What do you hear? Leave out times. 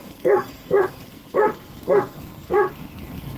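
A dog barking repeatedly.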